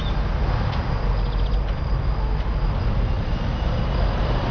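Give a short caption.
A steady low rumble with a faint hiss above it and no distinct events.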